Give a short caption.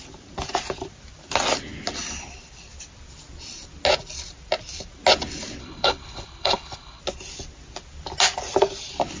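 Thin plastic cups clicking and rubbing against each other as two-part resin is poured from one cup into the other.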